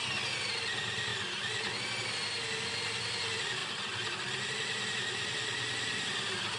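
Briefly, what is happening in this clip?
Cordless drill turning a 23 mm twist bit through plywood, its motor running with a steady whine under load.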